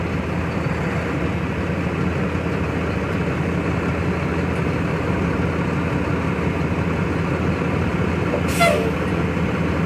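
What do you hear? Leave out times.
A 2004 Mack dump truck's diesel engine runs as the truck drives.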